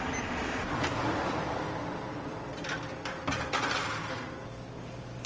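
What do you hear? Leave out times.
Metal baking trays clanking and knocking against oven racks and sheet pans as trays of baked buns are handled, a few sharp clatters spread through the stretch.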